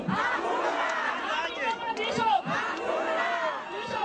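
A crowd of many voices shouting at once, loud and continuous.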